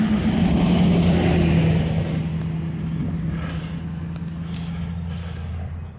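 A motor vehicle's engine droning steadily, growing louder about a second in and then slowly fading, as a vehicle going past would.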